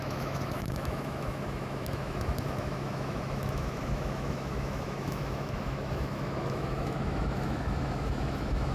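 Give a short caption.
Steady low machine hum, with a few short knocks and taps as kittens play on a hard floor.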